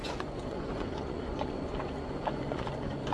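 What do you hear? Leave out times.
Jeep Wrangler Rubicon JK crawling slowly over a rough dirt trail, heard from inside the cab: a steady low engine hum with scattered small knocks and rattles from the bumpy ride.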